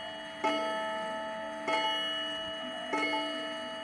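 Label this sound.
wall clock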